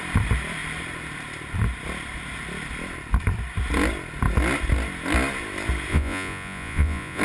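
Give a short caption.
Off-road dirt bike engine revving up and down under load as it is ridden over rough ground, with frequent knocks and clatter from the bike hitting rocks and ruts.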